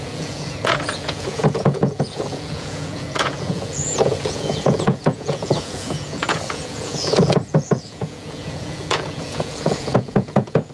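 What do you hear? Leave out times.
Wooden beehive frames knocked and clattering as they are tapped out and handled after steaming, shaking loose the melted comb residue. The knocks are sharp and irregular, over a steady hiss of steam venting from the melter.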